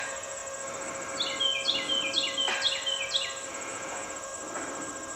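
A songbird singing one phrase of quick descending whistled notes, repeated about five times, over a steady chorus of crickets and a faint steady hum, with a couple of faint clicks.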